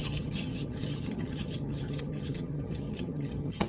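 A wooden spoon mixing softened butter with crushed seaweed and sesame seeds in a glass bowl, giving soft scraping and small clicks against the glass, with a sharper knock just before the end. A faint steady hum lies underneath.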